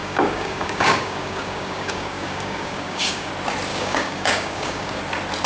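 Scattered clicks, taps and short scrapes of small car parts and tools being handled by hand, a cluster of them near the end, over a faint steady hum.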